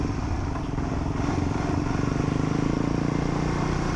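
Suzuki DR-Z400 supermoto's single-cylinder four-stroke engine running under way at a fairly steady pitch.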